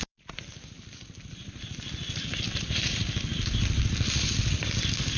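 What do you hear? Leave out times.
Fish grilling on bamboo skewers over glowing charcoal, sizzling with small crackles from the embers.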